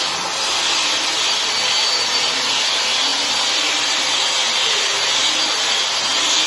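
24 V DC electric linear actuator running steadily as it lowers a glazed aluminium roof hatch closed.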